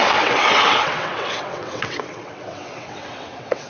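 Ice-skate blades scraping across the rink ice. The scrape is strongest in the first second and fades over the next couple of seconds, followed by a few faint clicks.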